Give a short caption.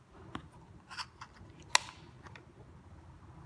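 Scattered clicks and taps from handling plastic handheld two-way radios.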